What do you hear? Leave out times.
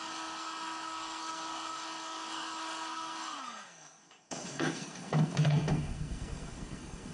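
Heat 'N Strip heat gun running steadily, its fan motor giving a level hum over a rush of air, while it heats lure tape on a spoon.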